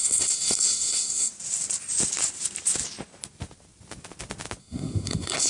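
Phone handling noise: the phone's microphone rubbing and knocking against a padded jacket, giving irregular rustles and sharp clicks.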